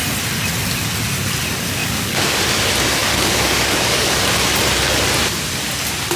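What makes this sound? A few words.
rain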